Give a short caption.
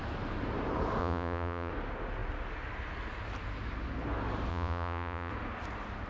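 Motor vehicle noise: a steady low engine hum.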